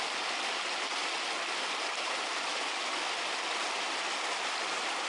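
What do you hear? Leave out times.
Shallow rocky stream rushing and splashing over boulders.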